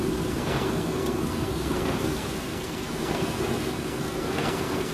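Steady low rumble of a car driving on a wet road in rain, heard inside the cabin, with rain on the car.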